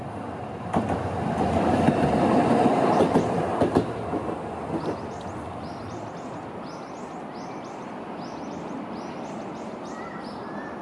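A Toden Arakawa Line tram running past on the track, its wheels clicking over the rail joints; the sound swells for a few seconds, then fades away.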